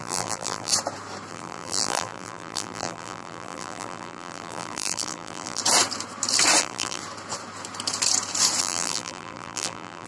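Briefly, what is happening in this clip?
A hair straightener's cardboard box and plastic packaging being opened and handled: scattered sharp clicks and taps.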